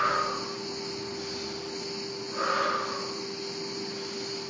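A woman's forceful exhalations, three of them about two and a half seconds apart, each timed to a knee drive toward the chest in chair-supported mountain climbers. A steady hum runs underneath.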